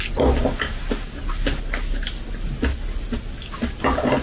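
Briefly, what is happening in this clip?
A metal fork clinking and scraping against ceramic plates and a bowl of food in scattered taps, a few of them ringing briefly.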